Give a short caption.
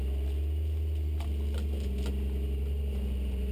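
Jeep engine working under load as it climbs a steep dirt trail.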